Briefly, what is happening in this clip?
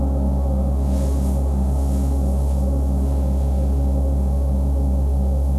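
38-inch Paiste Earth Year planet gong, tuned to C sharp (136.1 Hz), sounding loud and sustained: a dense, steady wash of low tones with many overtones and a slow pulsing.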